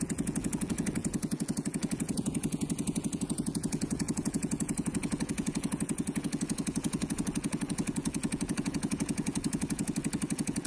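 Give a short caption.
Small inboard gasoline engine of a narrow motorized boat running steadily under way, with a fast, even beat.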